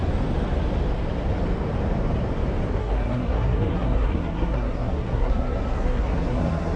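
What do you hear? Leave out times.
Steady road traffic on a busy city street.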